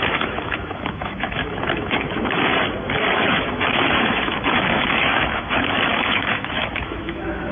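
Clear plastic bag crinkling and rustling as it is pulled over a pressed bale of rags, with irregular crackles, loudest a little past the middle.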